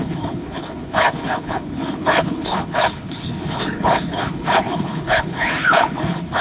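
Folding pruning saw rasping through a dead log, hand-sawn in short, uneven strokes, roughly one to two a second.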